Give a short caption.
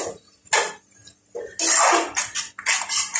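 A steel spatula scraping and stirring against the bottom of an aluminium Prestige pressure cooker, in repeated short bursts, while onions and spice powders are sautéed in oil.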